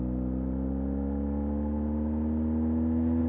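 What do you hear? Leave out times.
BMW R1200GS Adventure's boxer twin engine running through an Akrapovic HP exhaust while riding.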